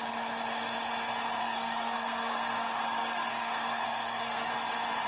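Handheld electric heat gun blowing steadily: an even rush of air over a constant motor hum.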